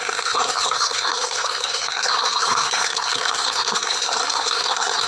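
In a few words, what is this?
water pump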